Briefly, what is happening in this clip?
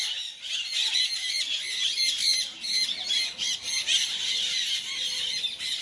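A flock of green parakeets calling together: many overlapping high calls, one on top of another without a break.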